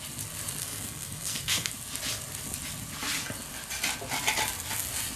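Chicken wrap sizzling in oil on a hot steel fire plate over a wood fire, a steady hiss with a few faint pops scattered through it.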